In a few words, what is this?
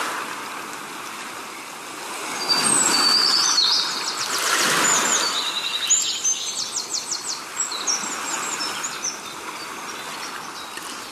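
birds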